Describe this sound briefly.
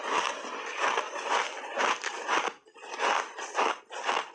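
Refrozen blended shaved ice crunching as it is chewed in big mouthfuls.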